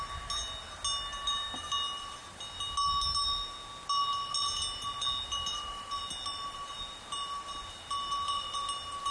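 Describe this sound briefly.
Many sheep bells clanking irregularly as a flock moves and feeds, over a steady high tone.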